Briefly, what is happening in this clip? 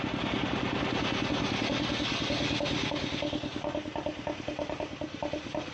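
Large engine-driven circular saw blade ripping lengthwise through a log of bayur wood, the engine running steadily with a rapid beat under the hiss of the cut.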